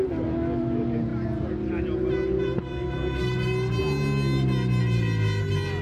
Brands Hatch Circuits Ltd, Brands Hatch Road, Fawkham, Longfield, United Kingdom - World Superbikes 2000 ... Superpole ...
World Superbikes 2000 ... Superpole ... part one ... one point stereo mic to minidisk ...
5 August 2000